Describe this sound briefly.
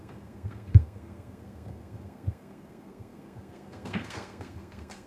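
Cats climbing on and around a small greenhouse with a clear plastic cover and plastic storage drawers.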